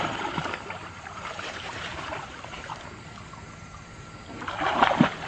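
Pond water sloshing and splashing around people wading through it, quieter in the middle, with a louder cluster of splashes about five seconds in.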